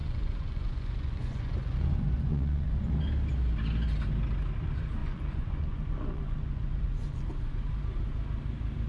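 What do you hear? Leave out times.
Low, steady rumble of a car driving slowly.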